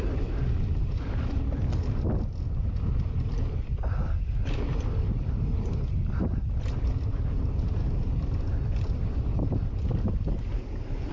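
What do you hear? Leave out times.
Wind buffeting the microphone of a helmet-mounted camera while a downhill mountain bike rolls down a bike-park trail, with steady tyre noise and scattered knocks and rattles from the bike over bumps.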